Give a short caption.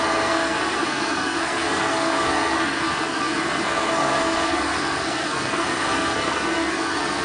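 1992 Hoover Elite 2 upright vacuum cleaner running while pushed back and forth over carpet.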